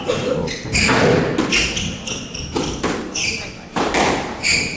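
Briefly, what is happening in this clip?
Squash rally.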